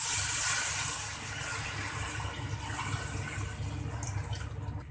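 Water poured from a jug into a cooking pot of fried potatoes and chicken, splashing in steadily. It is loudest in the first second or so and then tapers off as the liquid in the pot rises.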